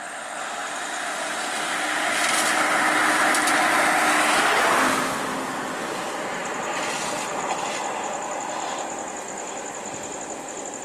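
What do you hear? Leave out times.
An auto-rickshaw's small engine passing close by, its note dropping in pitch as it goes past.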